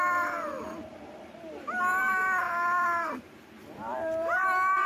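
Kitten yowling in three long, drawn-out meows, each held steady and then dropping in pitch at the end, during rough play-fighting.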